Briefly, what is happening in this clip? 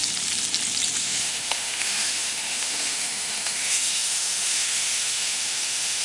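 Mackerel fish frying in hot oil in a pan.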